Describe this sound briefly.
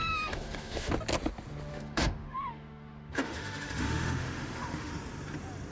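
A few sharp clicks.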